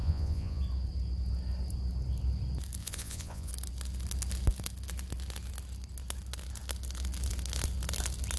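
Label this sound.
charcoal fire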